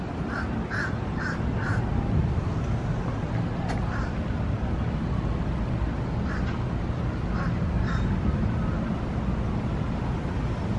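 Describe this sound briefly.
Crows cawing.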